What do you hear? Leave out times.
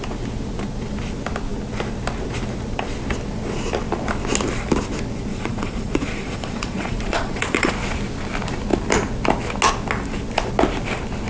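Hands handling a motorcycle helmet's foam-and-fabric liner and an intercom's plastic mount and wiring.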